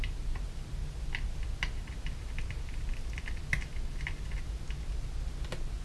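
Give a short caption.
Scattered small clicks and ticks as an airsoft gearbox and its screws are handled and screwed together.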